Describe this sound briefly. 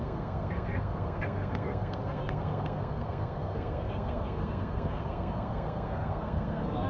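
Open-air ambience over a steady low hum, with distant voices and scattered short calls.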